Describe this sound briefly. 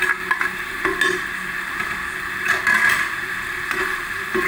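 A metal spatula clicks and scrapes in a pan while stirring tempeh.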